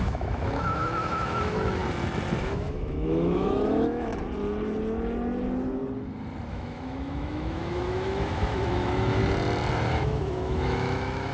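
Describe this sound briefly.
A montage of Cadillac V-Series cars, a prototype race car and a sports sedan, at full throttle. Their engines rev up hard and drop in pitch at each upshift, again and again.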